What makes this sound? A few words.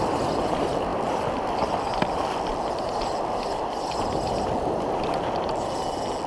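surf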